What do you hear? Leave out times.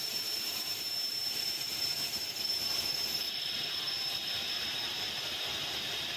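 WDP4D diesel locomotive's 16-cylinder two-stroke EMD 710 engine running steadily at close range.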